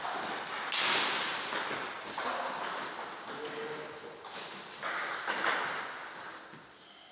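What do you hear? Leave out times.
Table tennis rallies: the ball clicking back and forth off the bats and table in quick succession, echoing in a large hall. Three rallies.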